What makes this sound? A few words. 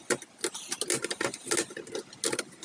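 computer case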